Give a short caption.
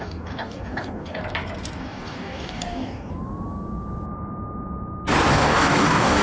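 Tail of a crash.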